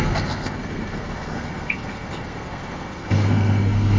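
The diesel engine of a 1962 Mercedes-Benz 312 bus running with a low rumble. About three seconds in it suddenly becomes louder, a steady low idling hum.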